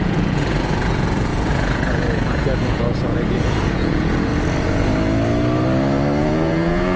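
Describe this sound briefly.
Yamaha RX-King's two-stroke single-cylinder engine heard from the rider's seat, accelerating: its note climbs in pitch and drops at each of several gear changes.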